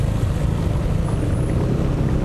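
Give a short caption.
Motorbike engine running steadily as it is ridden through shallow floodwater on a street.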